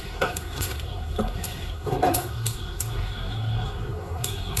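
A nonstick tawa being tilted on a gas stove to spread oil, giving a few light knocks and clicks against the burner grate over a low steady hum.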